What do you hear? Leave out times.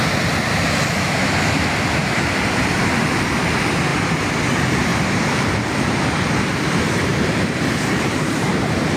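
Muddy flash-flood torrent rushing down a rocky mountain channel.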